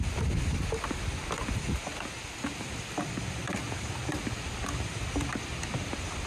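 Footsteps on a wooden dock, a light knock about every half to two-thirds of a second at a walking pace. Wind buffets the microphone at the start.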